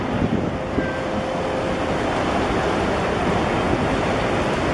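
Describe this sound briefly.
Steady rushing of wind on the microphone mixed with harbour water washing.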